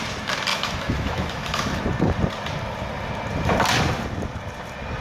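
Bobcat compact excavator working in brush, heard at a distance: its engine runs under a steady noise, with scattered cracks and snaps of branches and wood as the arm and thumb work the pile. The loudest crash comes about four seconds in.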